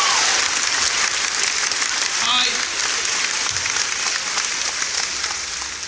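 A large audience applauding, with a whoop near the start and a voice calling out briefly partway through; the clapping slowly fades.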